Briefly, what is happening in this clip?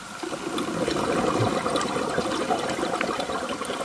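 Scuba regulator breathing.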